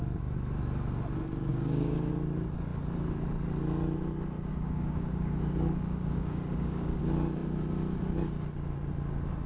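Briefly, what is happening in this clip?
Motorcycle engine running at a steady pitch while riding, over an even rush of road noise.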